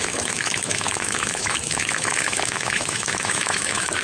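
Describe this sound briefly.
A thin stream of water pouring steadily from a small clear plastic tube and splashing onto wet sand.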